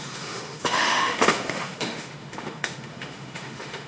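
A bicycle crashing onto the street: a loud clattering burst about a second in, followed by a few sharp metallic clicks and clinks, over outdoor street background noise.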